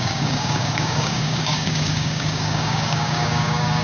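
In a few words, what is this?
vehicle engine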